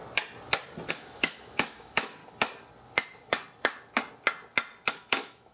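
About sixteen sharp, even hammer strikes, about three a second, on a screwdriver wedged into the seam of a Briggs & Stratton lawn mower engine, driving it in to split the sump cover from the crankcase. The strikes stop shortly before the end.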